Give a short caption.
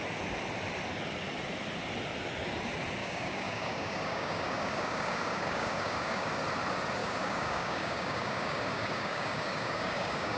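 Mountain stream rushing over rocks.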